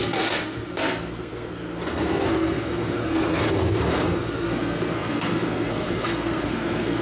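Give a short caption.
Pneumatic impact wrench rattling in short bursts as it spins out the bolts on a Hyundai A6GF1 six-speed automatic transmission's bell housing.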